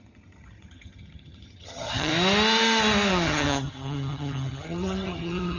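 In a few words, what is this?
chainsaw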